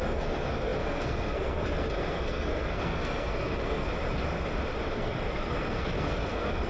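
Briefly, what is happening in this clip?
Airport railway (AREX) electric train running at speed, a steady rumble and rush heard from inside the carriage.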